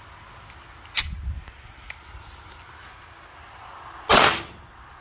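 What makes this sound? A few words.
pistol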